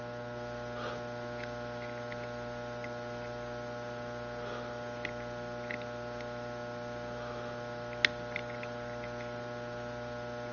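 Steady electrical mains hum, one unchanging buzzy tone with many overtones, with a few faint ticks and a single sharp click about eight seconds in.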